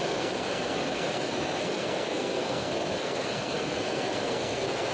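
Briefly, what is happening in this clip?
Triumph Street Triple's 675 cc three-cylinder engine running at road speed, heard from a camera on the moving bike, mixed with a steady rush of wind noise.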